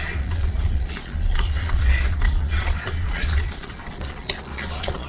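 Small wooden spoon stirring a thick chili-paste sauce in a ceramic bowl: irregular light clicks and taps of the spoon against the bowl, with a low rumble in the first few seconds.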